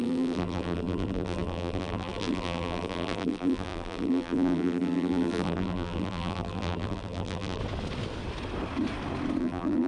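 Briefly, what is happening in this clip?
Enduro motorcycle engine revving and accelerating on a dirt track, its pitch rising and falling again and again with throttle and gear changes.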